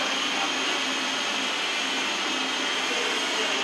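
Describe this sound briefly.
Steady machine noise.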